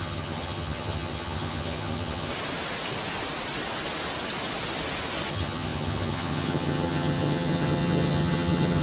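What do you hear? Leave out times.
Steady heavy rain falling on pavement.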